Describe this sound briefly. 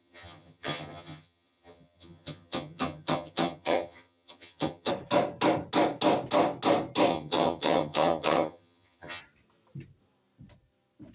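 Hammer driving cable staples into wooden floor joists overhead. A few blows come first.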